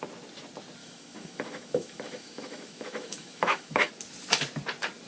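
Pen writing on a sheet of paper on a desk: short scratching strokes, coming faster and louder from about halfway through.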